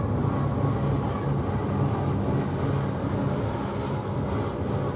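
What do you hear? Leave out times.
BNSF double-stack intermodal freight train rolling past, a steady rumble of well-car wheels on the rails.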